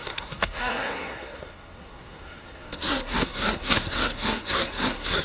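Bow drill being worked: a spruce spindle grinding in its hearth socket as the bow is sawn back and forth, giving an even rasping squeak about four to five strokes a second. The strokes start about three seconds in, after a little quiet handling.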